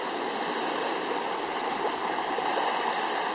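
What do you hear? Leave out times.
Forest stream swollen with muddy floodwater after heavy rain, rushing steadily.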